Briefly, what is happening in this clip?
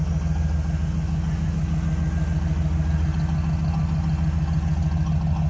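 The 304 V8 of a 1979 Jeep CJ-7 idling steadily, its even exhaust note loud through Patriot short-tube headers and a 2.5-inch stainless thick-wall exhaust built to be loud.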